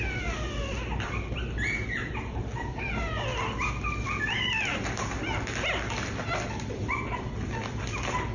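Young puppies whimpering and crying: many short, high, squeaky cries that mostly fall in pitch, overlapping one after another. They are hungry and crying for their mothers.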